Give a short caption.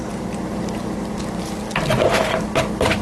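Kitchen room tone with a low steady hum.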